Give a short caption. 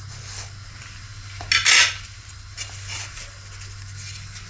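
A metal spoon scraping and clinking against the rim of a round metal cake pan as a baked sponge cake is loosened.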